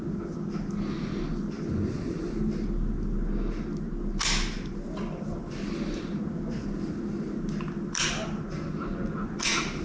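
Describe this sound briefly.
Plier-style dog nail clipper snipping through the tips of a dog's toenails.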